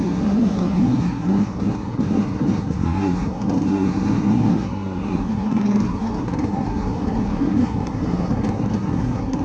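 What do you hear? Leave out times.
A motor vehicle's engine running and revving, its pitch rising and falling again and again.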